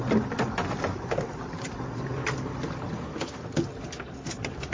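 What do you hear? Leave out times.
Yamaha 200 outboard running at low speed with a steady low hum, under frequent clicks and knocks from handling on the fiberglass deck.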